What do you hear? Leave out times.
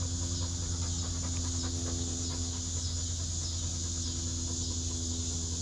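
Insects chirring in a steady, high-pitched chorus.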